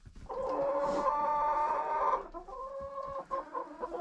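Chickens squawking: a long drawn-out call from about half a second in, then a fainter, shorter call. These are agitated calls as new hens are mixed into the flock and the pecking order is contested.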